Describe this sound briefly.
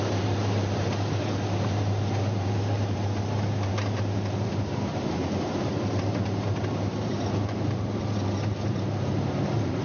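Bombardier Dash 8 Q400's Pratt & Whitney PW150A turboprops and six-bladed propellers at high power during the takeoff roll, heard from the flight deck: a steady low propeller drone over a rushing of air and wheel noise.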